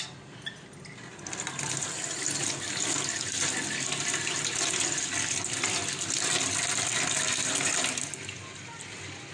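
Tap water running into a stainless-steel sink as hands are washed under the stream. It starts about one and a half seconds in and shuts off about seven and a half seconds in.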